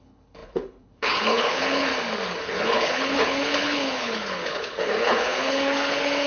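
A NutriBullet blender's motor starts about a second in, after a short clunk as the cup is pressed onto the base, and runs loudly while blending a thick pistachio-basil pesto. Its pitch rises and falls three times.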